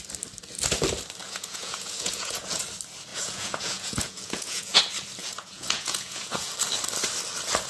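Clear plastic film on a rolled diamond-painting canvas crinkling and crackling as the canvas is unrolled and flattened by hand, in irregular small crackles with a few sharper rustles.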